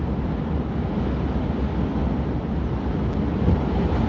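Steady low road and engine noise of a car in motion, heard from inside the cabin.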